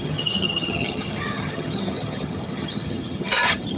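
Birds calling: a quick high-pitched trill about half a second in, then a few softer chirps. Near the end comes a short, loud, harsh sound.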